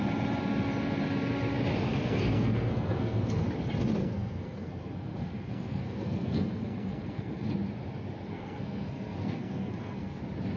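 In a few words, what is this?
train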